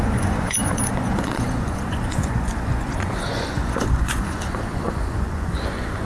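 A fishing lure and its hooks being handled while a small bass is unhooked: light metallic clinks and clicks, one sharper click about a second in and a few fainter ones later, over a low steady background rumble.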